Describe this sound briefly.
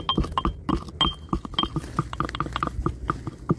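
A wooden pestle pounding in a small glass mortar: a few light clinks.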